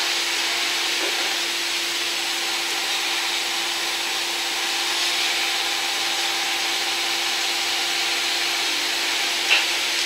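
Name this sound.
tweezers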